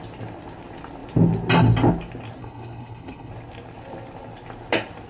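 Dishes being handled on a kitchen counter: a clattering knock about a second in, then a single sharp click near the end.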